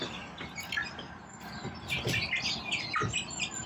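Young hens (pullets) chirping softly in short, high cheeps, with a couple of light knocks, the loudest about three seconds in.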